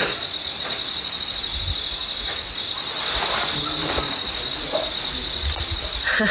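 Insect trilling steadily at one high pitch, unbroken. A woman starts speaking near the end.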